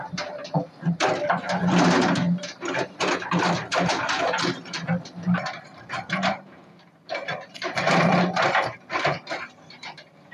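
Doosan DX225 excavator working in broken rock: irregular clattering and scraping of stones against the steel bucket, easing off briefly a little past halfway.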